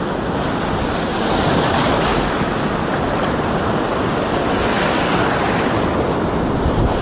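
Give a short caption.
Ocean surf washing in the shallows.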